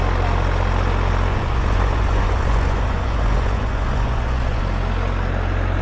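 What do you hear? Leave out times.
Massey Ferguson 7250's 46 hp three-cylinder diesel engine running steadily under load, driving an 8-foot rotavator through dry soil.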